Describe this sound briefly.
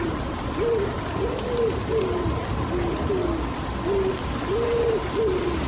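Pigeons or doves cooing: a steady run of soft, low coos, one after another, each rising and falling in pitch.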